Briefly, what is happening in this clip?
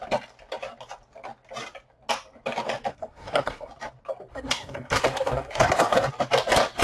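Action-figure packaging being worked open by hand: irregular rustling, crackling and sharp clicks of handled packaging and parts, in uneven spurts with short pauses.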